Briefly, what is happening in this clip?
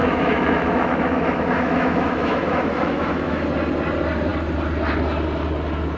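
Sikorsky S-70 Black Hawk-type helicopter flying overhead and departing, its twin turbine engines and main rotor running steadily loud.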